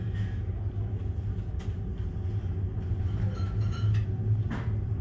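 Steady low hum of the car ferry Ulysses' engines and machinery, heard inside the passenger lounge, with a couple of faint knocks.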